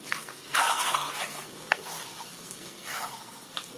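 Long-tailed macaques making short, noisy vocal sounds: the longest burst comes about a second in and a shorter one near three seconds, with a few small clicks.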